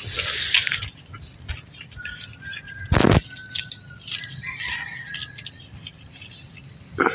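Birds chirping faintly, with a single sharp knock, much the loudest sound, a little past two and a half seconds in.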